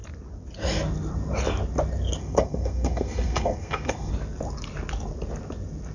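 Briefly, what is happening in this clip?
Close-miked eating sounds: chewing and wet squishing as rice is mixed with chicken curry by hand and eaten, with scattered sharp clicks and knocks.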